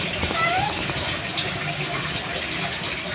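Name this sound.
macaque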